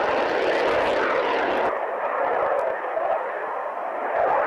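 Eurofighter Typhoon's jet engines, loud and steady as the fighter flies its display manoeuvre overhead, easing slightly about two seconds in and swelling again near the end.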